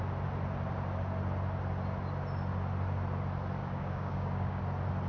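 Narrowboat's diesel engine running steadily at cruising speed, a low even drone with a steady rushing noise over it.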